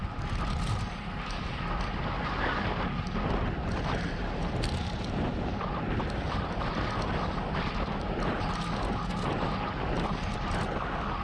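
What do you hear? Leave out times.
Steady wind noise on the microphone while riding a bicycle, over tyre and road noise, with frequent small clicks and rattles.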